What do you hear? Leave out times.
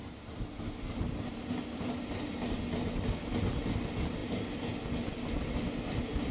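EF65 electric locomotive hauling a train of loaded Taki 1000 tank wagons, approaching and passing close by and getting steadily louder, with a steady hum.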